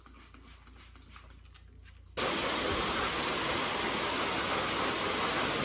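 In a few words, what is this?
pet dryer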